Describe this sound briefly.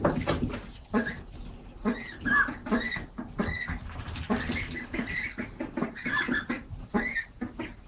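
Young ducks peeping: many short, high calls that rise and fall, repeated irregularly throughout, with small clicks of pecking in between.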